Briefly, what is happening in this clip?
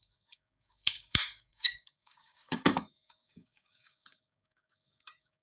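Small handheld stapler snapping shut through banana leaf to close a pepes parcel, as a scatter of sharp clicks, with softer rustling and knocks as the leaf is folded and handled.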